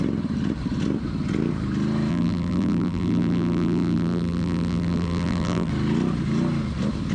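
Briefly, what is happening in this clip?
ATV engine running as the quad wades through shallow swamp water, a steady deep drone with clatter.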